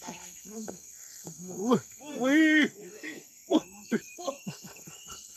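Steady high-pitched chorus of insects in the forest, with a voice calling out briefly about two to three seconds in.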